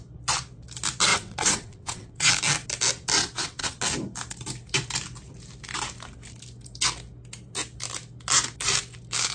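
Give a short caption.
Packaging of a graphics card being torn, crinkled and handled in quick, irregular bursts.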